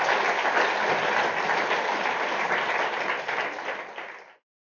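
Audience applauding, thinning out near the end and then cut off abruptly about four and a half seconds in.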